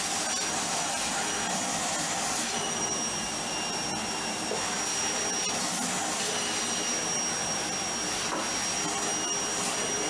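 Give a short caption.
Vacuum cleaner running continuously, with a steady high whine over its suction noise. The noise swells and eases as the hose nozzle is worked over the floor, with a couple of light knocks.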